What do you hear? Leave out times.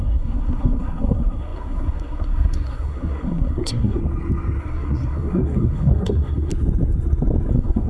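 Union Pacific diesel locomotive running with a steady low rumble as it moves slowly past, with wind buffeting the microphone.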